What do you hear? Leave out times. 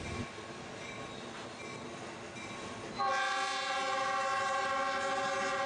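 Diesel locomotive 51's air horn, several tones sounding together, blowing the grade-crossing signal of long, long, short, long as the engine approaches.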